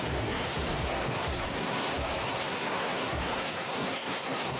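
Large waterfall close by: a loud, steady rush of falling water and spray. Irregular low thumps of wind buffeting the microphone run underneath.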